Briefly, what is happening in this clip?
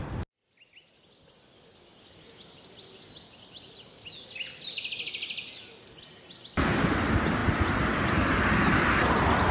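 Outdoor urban ambience with road traffic noise, in several short segments that cut abruptly from one to the next.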